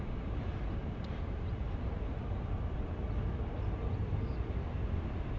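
Wheels of a transfer train of new, unpowered NS ICNG multiple-unit cars rolling past on the rails, a steady low rumble.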